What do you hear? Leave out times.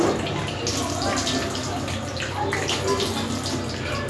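Water running from a tap into a sink while hands scoop it up and splash it onto the face.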